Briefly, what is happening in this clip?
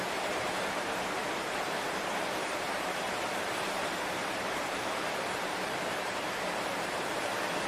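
Heavy rain falling steadily on banana leaves.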